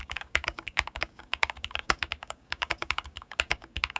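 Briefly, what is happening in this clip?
Typing on a modded Keychron K6 mechanical keyboard with stock Feker Matcha switches and Cherry-profile PBT doubleshot keycaps. Quick runs of keystrokes.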